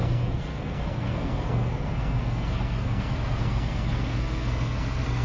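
Diesel semi truck running steadily as it pulls a loaded livestock trailer away.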